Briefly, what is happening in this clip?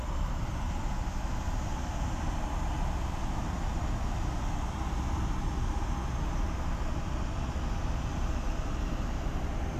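Steady cabin noise of a Boeing 737 MAX 8 in flight: a constant low rumble and rush of airflow and engines through the fuselage.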